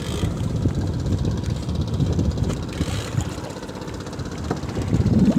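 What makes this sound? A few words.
wind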